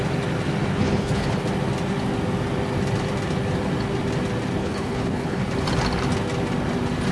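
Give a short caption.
Cabin running sound of a Nissan Diesel Space Arrow RA coach at expressway speed: its inline-six turbo diesel hums steadily under road and tyre noise.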